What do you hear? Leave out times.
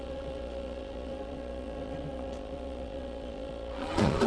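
2008 Haas EC-500 horizontal machining center going through a pallet change. A steady machine hum with several steady tones runs throughout.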